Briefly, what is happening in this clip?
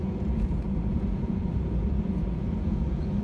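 Steady low rumble inside an Airbus A320's cabin as it taxis after landing, its jet engines at idle. A faint steady hum sits over the rumble.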